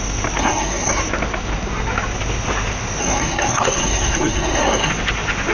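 Small metallic clicks and taps of an adjustable wrench and fingers on a bicycle's front axle nut as the old bolt-on axle nut is loosened and turned off, with a couple of louder clicks about three and a half seconds in.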